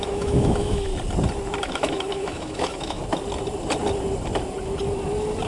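Razor MX650 electric dirt bike's chain-driven motor whining at a steady pitch as it rides over bumpy grass, with irregular clicks and rattles from the chain and frame and a low rumble underneath.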